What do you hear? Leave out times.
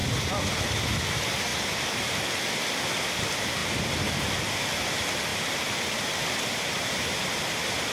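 Whitewater rapid of a river rushing steadily, a dense hiss of churning water.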